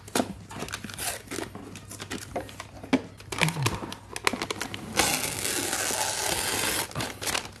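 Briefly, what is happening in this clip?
Protective masking paper on a clear acrylic display-rack panel being picked at and peeled off by hand: scattered crinkles and clicks as the sheet is handled.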